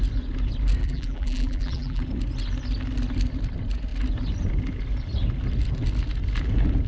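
Bicycle rolling along a canal towpath: a steady tyre rumble with frequent small clicks and rattles.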